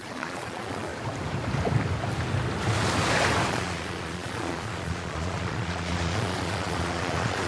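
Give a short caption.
Small ocean waves breaking and washing up a sandy beach.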